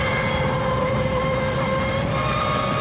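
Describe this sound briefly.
Radio-controlled racing boats running at full speed on the water, a high motor whine of several tones that wavers a little in pitch and grows louder and softer as the boats pass.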